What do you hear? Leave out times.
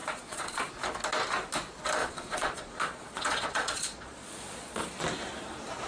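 Small scattered clicks and light scrapes of a screwdriver backing screws out of the metal frame of an LCD backlight assembly.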